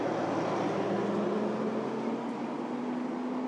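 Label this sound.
engine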